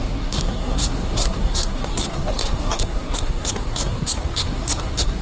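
A 1/4-inch drive ratchet wrench clicking in an even rhythm, about two or three clicks a second, as it turns a twist drill held in a small chuck, drilling out a stripped bolt hole in an aluminium cylinder head.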